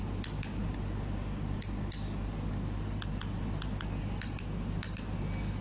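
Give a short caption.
Clicking of an e-bike display's handlebar button pad.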